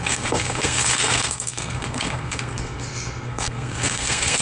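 Bubble wrap and plastic packaging crinkling and rustling as hands pull it off small cosmetic boxes, with irregular sharp clicks and crackles.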